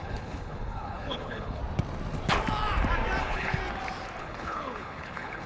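Football match crowd and players shouting, with a single sharp ball strike about two seconds in, followed by a swell of cheering as a goal goes in.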